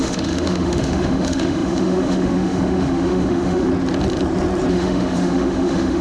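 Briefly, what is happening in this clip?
Bicycle riding over a paved path, picked up by a camera mounted on the handlebars: a steady rumble from the tyres and the vibrating frame.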